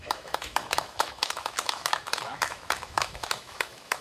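Scattered applause from a small group of people clapping their hands, with uneven claps several times a second.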